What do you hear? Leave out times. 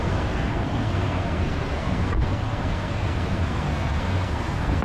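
Wind buffeting the microphone over the steady wash of ocean surf breaking on a rocky shore.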